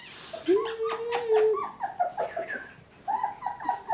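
Nova Scotia Duck Tolling Retriever puppies whining: one held, even whine of about a second near the start, then a run of short, high whimpers and squeaks.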